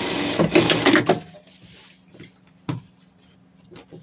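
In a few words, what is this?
sewing machine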